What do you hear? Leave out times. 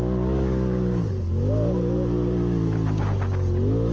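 Polaris RZR turbo side-by-side's twin-cylinder engine driven hard through mud, heard from on board.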